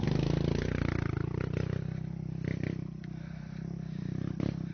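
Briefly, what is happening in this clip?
A Honda XRM 125 underbone motorcycle's single-cylinder four-stroke engine pulling up a dirt trail.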